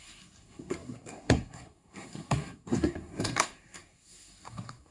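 Massage chair side armrest being slid down into the chair's body frame: a run of knocks and clunks, the loudest about one and a half seconds in.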